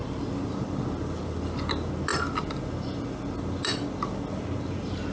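Metal spoon stirring potato starch into water in a ceramic bowl, with two sharp clinks of the spoon against the bowl about a second and a half apart.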